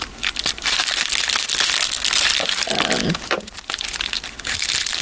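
Plastic mailer envelope crinkling and rustling as it is handled and cut open with scissors, with many sharp clicks and snips.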